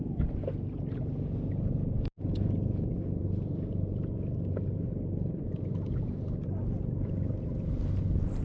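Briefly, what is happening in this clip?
Steady low rumble on board a small outrigger fishing boat, with a faint hum and a few light knocks and clicks.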